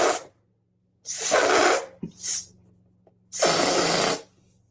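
Air hissing out of the stretched neck of an inflated rubber balloon in short bursts, each under a second, about every two seconds, as the neck is pinched and let go.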